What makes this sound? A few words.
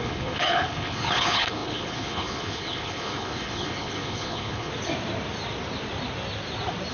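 chicken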